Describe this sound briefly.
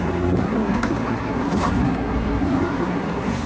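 Steady low hum of distant road traffic.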